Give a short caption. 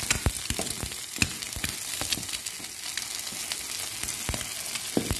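Eggs frying in hot oil in a small nonstick pan: a steady crackling sizzle with many small pops.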